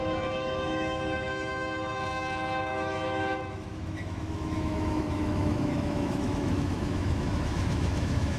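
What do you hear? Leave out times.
GE C44-9W diesel locomotives' Nathan K3LA air horn blowing several blasts as the train approaches the crossing: a short one, a long one, a short one.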